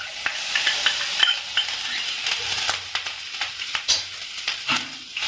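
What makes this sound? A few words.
sizzling butter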